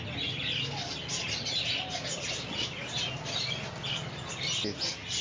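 A flock of caged small parrots, budgerigars among them, chirping and chattering all at once in a dense, continuous chorus, with some wing flapping.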